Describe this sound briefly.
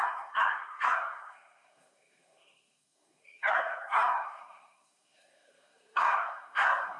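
Small puppies barking in play.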